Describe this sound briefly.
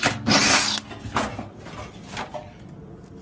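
Cordless impact driver running in short bursts as it drives screws on a sheet-metal blower housing, in two spells.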